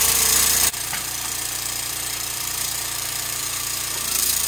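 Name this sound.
engine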